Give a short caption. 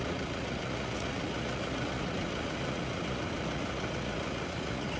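Steady low background rumble with no clear source, unchanging throughout, with a couple of faint high ticks.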